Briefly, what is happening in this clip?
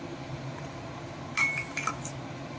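A steel spoon clinking now and then against a stainless steel pot while stirring rice simmering in milk, over a steady low hum.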